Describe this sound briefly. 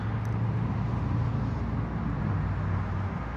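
A motor runs steadily with a low hum that shifts in pitch now and then, over outdoor background noise.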